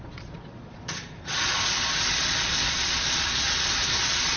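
Cordless electric ratchet backing out a bolt of a steel shipping frame: a short blip of the motor about a second in, then a steady whirr of about three seconds that stops near the end.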